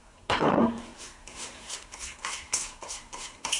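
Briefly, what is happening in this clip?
Small metal clinks and clicks of steel bolts and a hand ratchet on a workbench.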